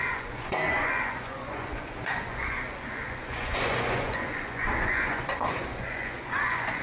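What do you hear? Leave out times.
Hands kneading and punching wheat-flour dough in a steel bowl, with a few sharp knocks against the bowl.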